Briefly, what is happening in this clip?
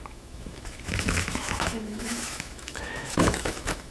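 Paper rustling and crinkling as sheets of construction paper and a paper bag are handled, with a few sharp taps.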